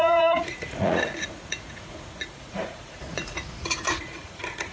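A girl's voice holding one long sung note into the mouth of a metal Hydro Flask water bottle, cutting off about half a second in. Then a breath, and faint clicks and taps as the bottle is handled.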